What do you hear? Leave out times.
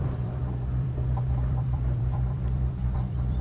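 Steady low hum and rumble inside a moving cable car gondola.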